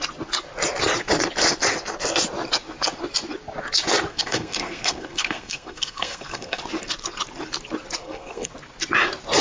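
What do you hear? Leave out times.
Close-miked eating: chewing.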